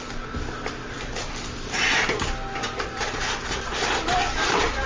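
Plastic shrink wrap crinkling as it is torn off a trading-card hobby box, with a brief rustle about two seconds in and a single sharp tap near the end.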